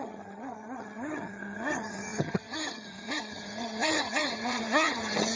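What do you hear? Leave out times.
Carson Specter 2 nitro RC buggy's small two-stroke glow engine running.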